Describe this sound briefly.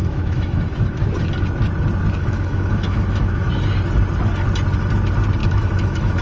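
Boat engine idling steadily.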